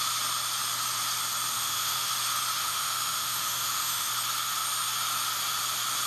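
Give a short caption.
High-speed dental drill (air-turbine handpiece) running continuously as a tooth is shaped for a crown: a steady high whine that wavers slightly in pitch, with the hiss of the suction.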